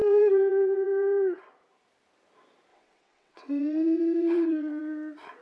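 A dog howling: two long, steady howls, the second starting about three and a half seconds in.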